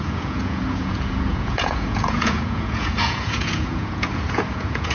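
Steady low rumble of shop ambience with scattered light clinks and knocks of small items being handled, the sharpest about one and a half seconds in.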